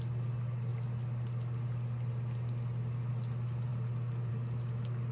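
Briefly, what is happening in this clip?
Battered pork pieces for guobaorou shallow-frying in hot oil, the oil sizzling steadily with many small crackles. A steady low hum runs underneath.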